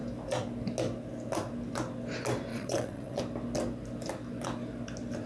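Homemade flour-and-talc slime being kneaded and pressed by hand, giving off short clicking pops about twice a second: the 'clicky' sound of air pockets popping in the slime.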